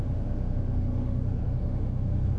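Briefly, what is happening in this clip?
Hino P11C inline-six diesel of a 2001 Hino Blue Ribbon City non-step bus (KL-HU2PPEE) running as the bus drives, heard from inside the cabin with a window half open.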